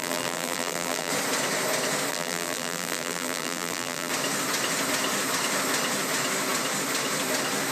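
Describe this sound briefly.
Ryobi 582T sheet-fed offset printing press running: a steady mechanical clatter of rollers and gears with a fast, even ticking.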